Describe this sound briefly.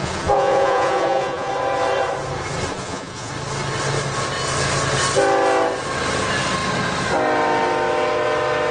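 Norfolk Southern diesel freight locomotive's multi-note air horn blowing a chord in a series of long and short blasts as the train approaches. After a pause it sounds long, long, short.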